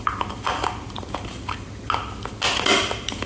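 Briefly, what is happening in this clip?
Small apple-shaped plastic cosmetic jar being handled and its lid fitted and twisted shut.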